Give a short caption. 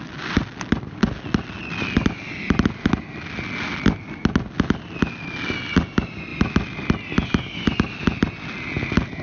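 Fireworks display: a dense, uneven run of bangs and crackles from aerial shells bursting in quick succession.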